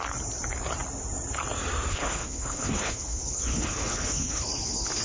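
Insects singing in a steady high-pitched chorus, with a few faint soft knocks.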